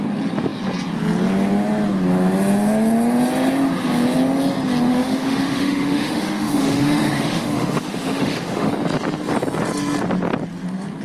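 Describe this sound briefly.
Drift cars' engines revving hard as they slide through the corners, the engine note repeatedly rising and falling with throttle and gear changes.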